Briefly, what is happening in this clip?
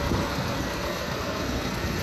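Flatbed truck's engine running steadily to power its truck-mounted hydraulic crane as the crane lifts a load.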